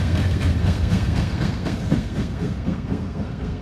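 Freight train cars rolling past close by: a steady low rumble of wheels on rail, with repeated clacks from the wheels going over rail joints.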